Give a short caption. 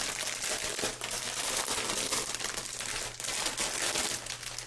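Clear plastic bags of round diamond-painting drills crinkling as they are handled, an irregular run of crackles with a few sharper snaps.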